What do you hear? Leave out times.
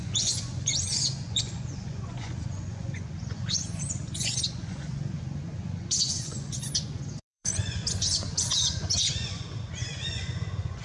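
Many short, high-pitched animal chirps and squeals, some rising and falling in pitch, over a steady low hum, with two brief dropouts of all sound.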